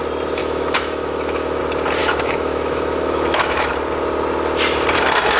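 Red hydraulic floor jack being lowered and pulled out from under a garden tractor's front axle, giving a few metal clanks and rattles, busiest near the end. A steady hum runs underneath.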